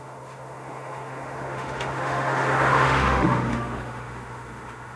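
A car passes close by: its engine and tyre noise swell to a peak about two and a half seconds in, then fade away, over a steady low hum.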